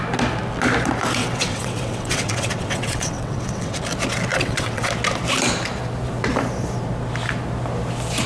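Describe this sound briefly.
Irregular clicks and knocks of the hard plastic hip guard and trim parts of a Grammer MSG65 seat being handled and pressed into place, in small clusters with pauses between. A steady low hum runs underneath.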